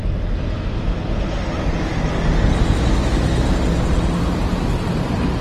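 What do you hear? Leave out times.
Heavy diesel concrete mixer trucks running, with a low steady rumble.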